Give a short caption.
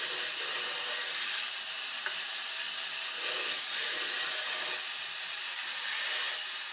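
Bandsaw running steadily while its blade cuts through wooden blocks.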